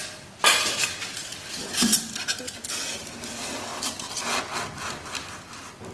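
Polystyrene foam block rubbing against the inside of a plastic bucket as gloved hands push it down into place, in a series of short scrapes, the loudest about half a second in.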